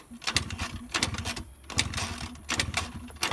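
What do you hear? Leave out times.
Honda Elite 50 SR scooter's small two-stroke engine being kicked over repeatedly, about seven short cranking strokes each ending in a clack, turning over without catching.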